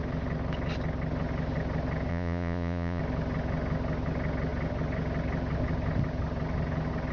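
A vehicle's engine idling steadily with a low, even hum while it stands still.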